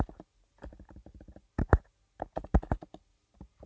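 Keystrokes on a computer keyboard: a run of irregular, sharp key clicks in small clusters, the loudest around two seconds in and just before the third second.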